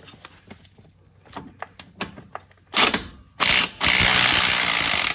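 Cordless power tool running in two short bursts and then one longer run of about a second and a half, backing out the bolt that holds the PTO clutch onto the engine shaft. Light clicks and handling noise come before it.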